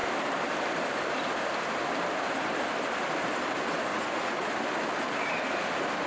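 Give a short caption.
Running water in a creek or stream, a steady unbroken rush of flowing water.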